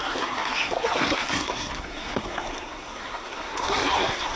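River water sloshing and gurgling close against a camera held at the water's surface, with a single sharp knock about two and a half seconds in.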